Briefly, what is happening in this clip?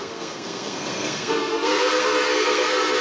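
Steam locomotive's chime whistle, sounding several notes at once as a chord. It gives two long blasts.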